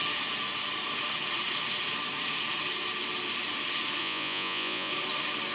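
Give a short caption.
Steady background hiss with no distinct event.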